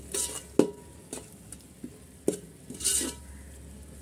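Metal spoon stirring masala frying in oil in a metal pot: a few sharp knocks and short scrapes of the spoon against the pot, over a faint sizzle.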